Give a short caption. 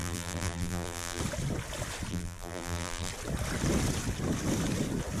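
Wind buffeting the microphone in uneven gusts, over shallow seawater splashing around legs as someone wades through it.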